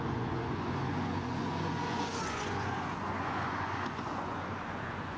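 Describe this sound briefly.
Road traffic: cars passing one after another on a multi-lane road, a steady rush of tyres and engines, with engine tones bending as vehicles go by.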